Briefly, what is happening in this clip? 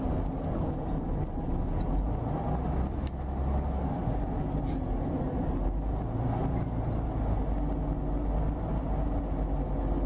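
Scania OmniDekka double-decker bus heard from inside the lower-deck cabin on the move: a steady, loud low engine and road rumble.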